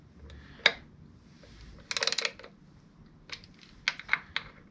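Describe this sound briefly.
A hand ratchet clicking in short irregular runs, with light metallic clicks, as the derby cover screws on a Harley-Davidson Milwaukee-Eight primary cover are run down snug in a crisscross pattern.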